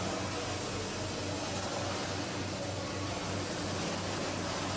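Milking parlour machinery running: a steady hiss with a regular low pulsing about three times a second.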